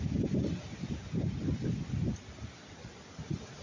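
Gusty wind buffeting the microphone, strongest for the first couple of seconds, easing, then gusting again near the end. This is the wind of an approaching thunderstorm.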